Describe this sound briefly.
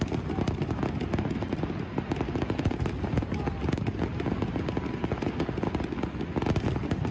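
Aerial fireworks going off in rapid succession: a dense, unbroken run of shell bangs and crackling.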